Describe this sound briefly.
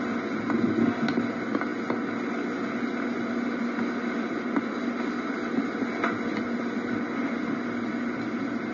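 Steady hum and hiss of an old camcorder videotape soundtrack, with a few faint clicks scattered through it.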